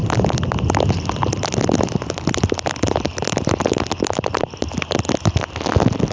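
Heavy rain falling, with dense, irregular taps of drops striking close to the microphone over a steady hiss.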